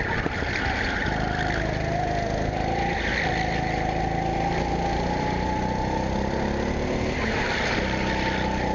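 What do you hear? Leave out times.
Go-kart engine running hard through a lap, its pitch dropping as it slows for each corner and climbing again on the way out, several times over. Short bursts of tyre squeal come in some of the corners.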